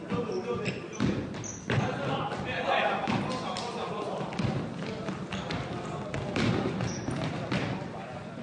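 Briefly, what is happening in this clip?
Basketball bouncing on a hardwood gym floor during play.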